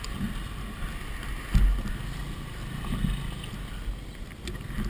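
Low rumble of wind and handling noise on a helmet-mounted camera's microphone, with a thump about two seconds in and a louder knock near the end.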